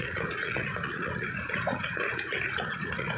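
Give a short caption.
Swollen brown floodwater rushing past in a torrent: a steady churning rush of water with small crackles through it.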